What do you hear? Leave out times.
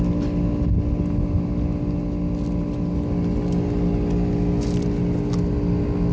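A sulcata tortoise biting and chewing zucchini sticks, heard as scattered soft crunching clicks, over a steady mechanical hum from some machine running nearby.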